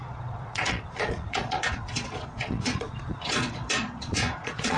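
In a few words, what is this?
spark plug socket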